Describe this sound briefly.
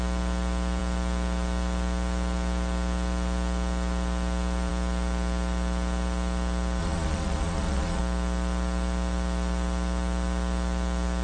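Steady low electrical hum with many overtones over a faint hiss.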